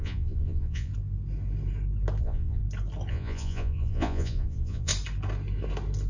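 A person chewing grilled chicken picked off the bone: irregular short mouth clicks and smacks, the sharpest about four and a half seconds in, over a steady low hum.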